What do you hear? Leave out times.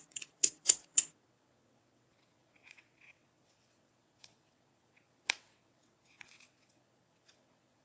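Hobby side cutters snipping plastic model-kit parts off the runner.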